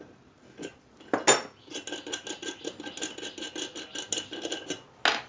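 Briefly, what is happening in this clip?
Sharp clicks and metal clinks of small iron parts being handled while its valve is checked.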